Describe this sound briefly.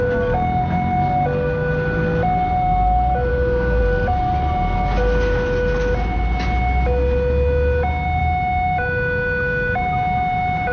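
Railway level-crossing warning alarm sounding from a loudspeaker horn. It alternates steadily between a lower and a higher tone in a siren-like hi-lo pattern, warning that a train is coming and the barrier is down.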